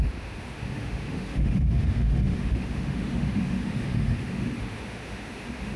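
Steady rain falling on wet paving and garden plants, with a low rolling rumble of thunder that swells about one and a half seconds in and then fades away.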